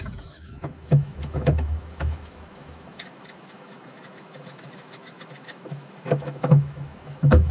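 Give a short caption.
Irregular bursts of light clicks, knocks and rubbing with dull thumps: a Bimmerworld tunnel-mount gear shifter and its lever being handled and shifted into position on the car's transmission tunnel.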